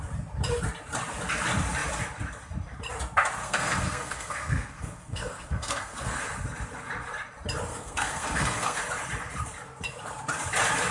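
Irregular metallic clanks and knocks from a crawler-mounted pile driving rig, about one or two a second, the sharpest about three and a half seconds in.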